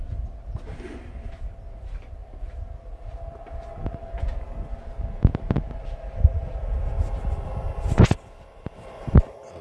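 Footsteps and handling noise while walking indoors with a hand-held camera, with a few sharp knocks or clicks. The loudest knock comes near the end, after which the low shuffling drops away, and a second sharp click follows just before the end.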